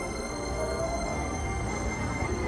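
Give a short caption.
JR Kyushu 885 series electric express train pulling in along the platform.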